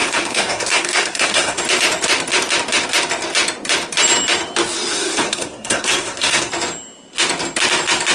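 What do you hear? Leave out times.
1960 Royal FP standard manual typewriter being typed on at a fast, steady pace: a rapid run of keystrokes with typebars striking the platen, broken by a few brief pauses.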